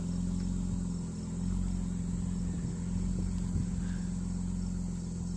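Jeep Wrangler JL engine running steadily at low speed as the Jeep crawls slowly off-road. Crickets chirp faintly behind it.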